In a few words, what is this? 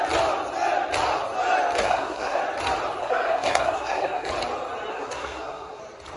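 chest-beating crowd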